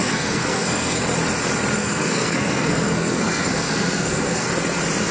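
Helicopter running on the ground with its four-bladed main rotor turning: a loud, steady rotor and engine noise with a constant high whine over it.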